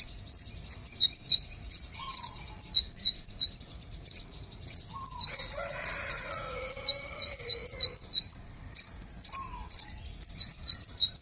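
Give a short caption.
Caged kolibri ninja (purple-throated sunbird) singing.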